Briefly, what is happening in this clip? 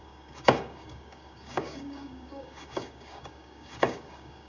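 Kitchen knife slicing a cucumber into thin rounds on a cutting board.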